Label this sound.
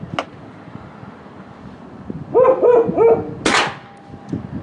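dog, air rifle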